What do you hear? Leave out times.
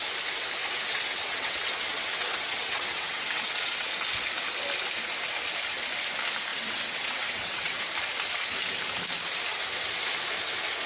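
Heavy rain falling steadily on a wet cobblestone street, an even hiss with rainwater running over the stones.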